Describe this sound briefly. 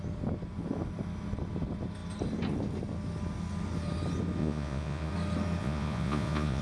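John Deere excavator's diesel engine running steadily while its bucket and thumb drag a log through the dirt, with scattered scrapes and crackles.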